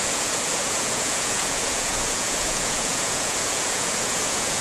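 A fast mountain river rushing over boulders in a steady, even whitewater rush, running full after several days of rain.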